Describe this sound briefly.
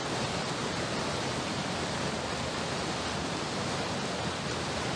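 Water from a mill race pouring through an open sluice gate and cascading down a steep stony bank: a loud, steady rush of falling water.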